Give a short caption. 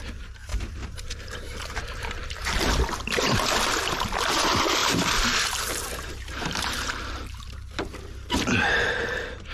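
A large blue catfish thrashing and splashing in the water as it is scooped into a landing net.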